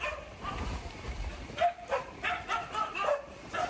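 Dogs barking at the car, a run of short barks mostly in the second half, set off as soon as the car starts rolling. A low rumble of the moving car runs underneath.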